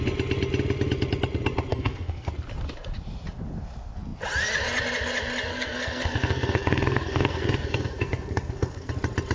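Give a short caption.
Small dirt bike engine running under way, revving up and easing off with the throttle.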